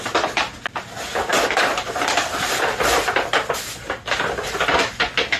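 A mailed package being opened by hand, its wrapping torn and crinkled in a busy run of quick rustles, scrapes and clicks.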